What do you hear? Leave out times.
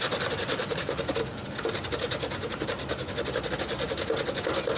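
Pencil lead scratching quickly back and forth over a sheet of paper held on the engine's gasket face, a fast run of short scratchy strokes with a few louder ticks. It is taking a rubbing of the gasket surface's edge and bolt holes to make a gasket template.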